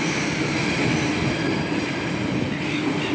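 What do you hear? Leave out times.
Double-deck electric suburban train passing on the tracks.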